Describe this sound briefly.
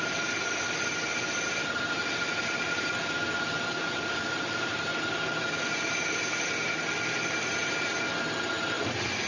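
Hydraulic pipe chamfering and turning machine running: a steady, dense mechanical noise from its spindle motor and hydraulic power pack.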